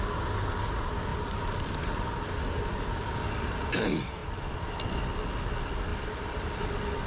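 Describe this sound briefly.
Steady city street traffic noise.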